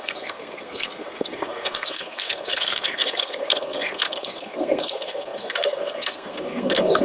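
Scattered clicks and taps of a screwdriver and plastic motorcycle body panels being handled and fitted, with two brief dropouts near the end where the sound cuts out.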